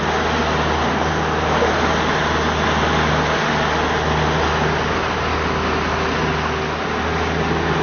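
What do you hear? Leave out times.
A boat's engine runs steadily under way over the rush of wind and water.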